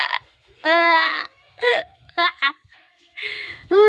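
Wordless high-pitched voice sounds: a string of short coos and calls, one held for about half a second near the start and a rising-then-falling call at the end, either the baby vocalising or an adult cooing at her to get a smile.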